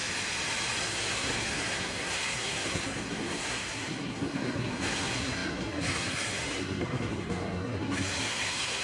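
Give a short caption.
Double-stack intermodal freight train rolling steadily past, with the rumble and clatter of the well cars and a high, wavering squeal from the wheels on the curve.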